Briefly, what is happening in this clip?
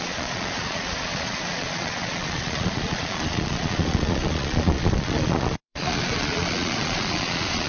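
Tortum Waterfall: the steady rush of a large waterfall pouring into its pool, with an uneven low rumble beneath.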